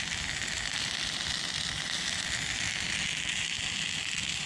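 Hot dog sausages sizzling on a hot cast iron griddle: a steady frying hiss with a few faint pops.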